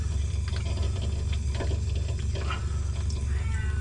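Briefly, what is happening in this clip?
Water forced under hose pressure into a clogged sink drain.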